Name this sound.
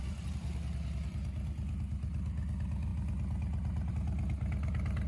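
motorcycle engine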